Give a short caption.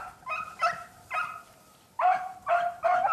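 Beagles baying as they work a rabbit's scent through cover. After a quiet start comes a fast, continuous run of short, high, ringing yelps from more than one dog.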